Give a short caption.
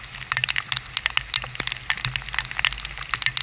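Thunderstorm rain, with drops hitting close to the microphone as rapid, irregular sharp ticks, over a faint low steady hum.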